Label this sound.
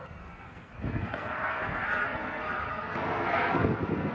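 engine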